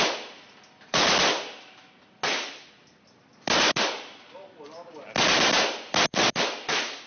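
Series of loud gunshots on an indoor shooting range, each ringing off the range walls. They come about one every second and a bit, with three shots in quick succession near the end.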